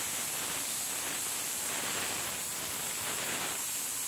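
Compressed-air gravity-feed paint spray gun hissing steadily while spraying paint.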